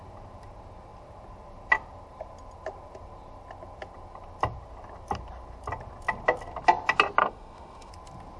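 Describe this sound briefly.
Hand ratchet and tools working bolts on the engine's intake: short bursts of quick metallic clicks and scattered knocks, over a steady low hum.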